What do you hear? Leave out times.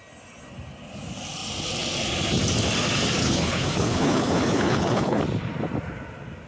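Regional bus driving up and passing close by.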